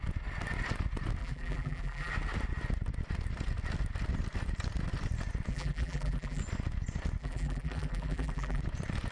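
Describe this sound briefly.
1/10-scale Axial Deadbolt RC crawler driving, its electric motor and gears giving a steady thin whine.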